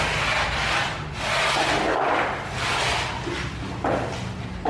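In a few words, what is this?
shovel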